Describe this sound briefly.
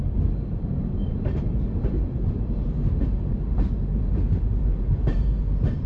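Rajdhani Express passenger train running on the track: a steady rumble with irregular clicks of the wheels passing over rail joints.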